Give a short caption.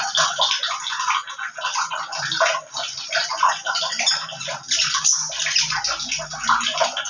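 Male van Hasselt's sunbird (kolibri ninja) singing in its cage: a rapid, busy run of high, thin chirps, short trills and brief whistled glides that goes on almost without a break.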